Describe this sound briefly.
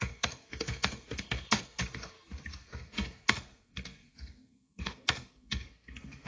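Typing on a computer keyboard: runs of rapid keystroke clicks.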